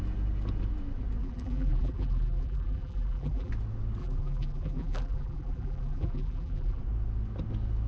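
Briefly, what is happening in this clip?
Heard from inside the cabin of a 2005 Subaru Forester X on the move: the 2.5-litre flat-four engine runs under a heavy low road and tyre rumble from its snow tyres. The engine pitch rises and falls a little as the car speeds up and slows.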